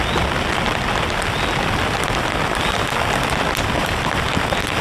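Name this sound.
rain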